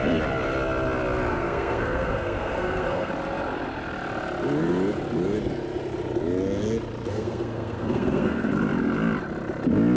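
Yamaha YZ250 two-stroke dirt bike engine with an aftermarket expansion chamber and shorty silencer, running under load and then revving up in several rising sweeps as the throttle is opened and closed. The revs are loudest near the end.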